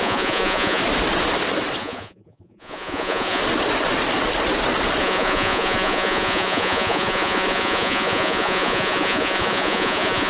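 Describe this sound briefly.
A steady recording of rain, an even hiss of falling water.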